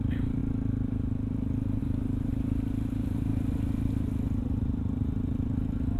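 Yamaha WR155R's single-cylinder four-stroke engine running steadily at low speed while riding.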